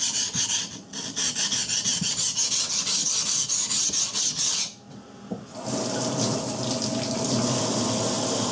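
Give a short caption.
Steel knife blade of a Ka-Bar Becker BK17 rubbed back and forth on a wet coarse whetstone in rapid, even strokes while the bevel is reprofiled, with three brief pauses.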